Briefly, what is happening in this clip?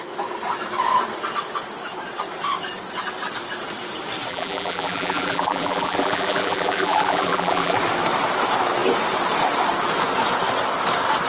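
Tri-ang model train running on the layout's track.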